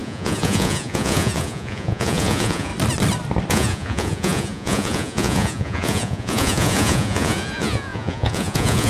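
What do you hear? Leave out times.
Fireworks display: a near-continuous barrage of rapid bangs and crackles, shell after shell with hardly a gap.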